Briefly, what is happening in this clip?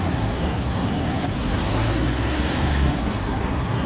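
City street traffic: a steady hum of cars running.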